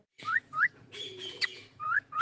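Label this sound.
cockatiel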